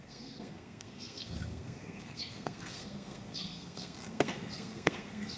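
Marching footsteps on a hard outdoor court: three sharp shoe stamps about two-thirds of a second apart in the second half, over faint outdoor background noise.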